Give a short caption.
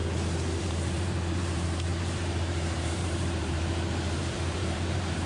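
Tractor engine running steadily to drive a 16-inch centrifugal flood pump, over the rush of water belching out of the discharge hose.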